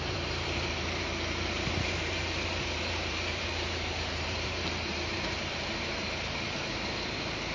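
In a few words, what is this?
car engine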